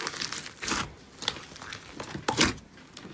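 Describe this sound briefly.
Hands squeezing and stretching glossy slime, giving a string of sharp wet pops and clicks.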